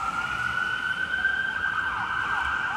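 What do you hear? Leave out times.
Emergency vehicle siren wailing in a slow rise and fall.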